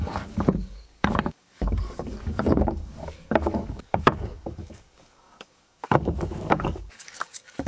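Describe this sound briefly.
Large river stones being handled and set down on a wooden plank floor.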